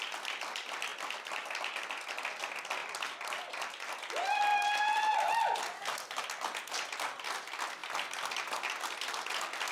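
A room of people applauding, with one voice giving a long held whoop about four and a half seconds in.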